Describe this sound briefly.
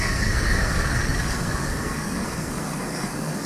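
Spinning fishing reel being cranked, a steady mechanical whirr as a hooked fish is reeled in.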